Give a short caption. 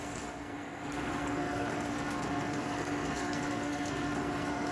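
MIG welding arc crackling steadily as the wire feeds into the weld, over a constant machine hum.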